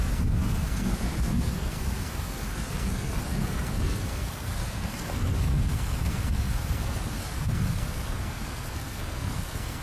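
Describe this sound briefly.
Steady rain falling.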